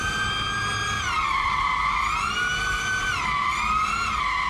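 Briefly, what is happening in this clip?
Ford Mustang Mach-E 1400 prototype drifting: its electric drive whines, the pitch sliding up and down with the throttle, over rough tyre noise.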